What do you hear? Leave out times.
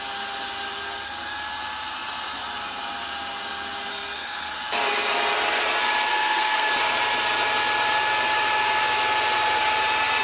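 Electric chainsaw running and cutting grooves into a block of wood. Its motor whine holds steady and sags in pitch now and then as the chain bites.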